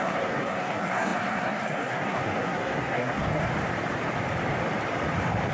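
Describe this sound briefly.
Shallow rocky mountain river flowing over small cascades: a steady, even rush of water.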